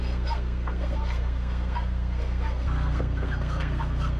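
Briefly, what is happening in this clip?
Hacksaw sawing a workpiece held in a bench vise, with repeated scraping strokes over a steady low hum.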